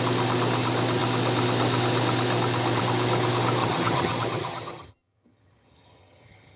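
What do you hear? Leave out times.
Belt grinder motor and sanding belt running steadily while a knife edge is sharpened on the belt.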